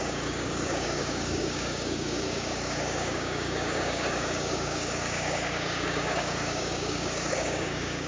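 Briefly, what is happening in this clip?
Pressure washer running steadily.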